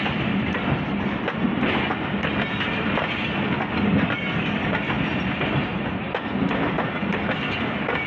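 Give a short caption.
Pakistan Express passenger coaches rolling past at close range: a steady rumble of wheels and running gear, with frequent clicks and clacks of the wheels over the rail joints.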